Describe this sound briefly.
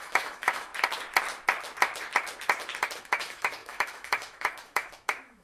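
A small audience applauding.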